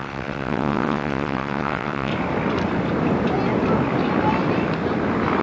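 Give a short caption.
Goodyear blimp's engines and propellers running as it flies low overhead, growing steadily louder as it comes nearer, with wind noise on the microphone.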